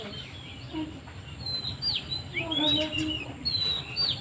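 Small birds chirping, with many short, quick sweeping notes overlapping, and a brief lower call about halfway through.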